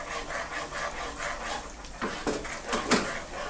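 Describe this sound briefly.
Metal ladle stirring and scraping a thick simmering sauce around a nonstick wok, with an irregular crackle of small scrapes and bubbling.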